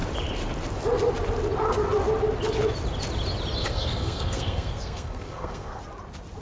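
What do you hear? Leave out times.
Hens clucking in a village yard: a string of short calls.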